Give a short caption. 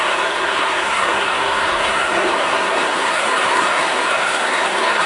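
Tensile testing machine's drive running steadily as it stretches a silicone strip held in pneumatic grips: an even mechanical hum.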